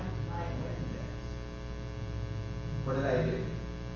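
Steady electrical mains hum with a buzzy row of evenly spaced overtones, running under short, faint fragments of a man's voice near the start and again about three seconds in.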